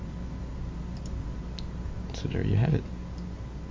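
A few faint, scattered computer mouse clicks, with a short low vocal sound from the narrator, without words, about two and a half seconds in.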